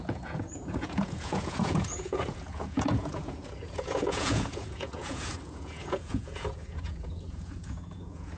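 Wire-frame crab trap with mesh netting being handled by gloved hands: irregular light rattles, scrapes and clicks of the wire and netting.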